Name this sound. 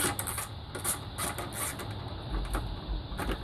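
ratchet wrench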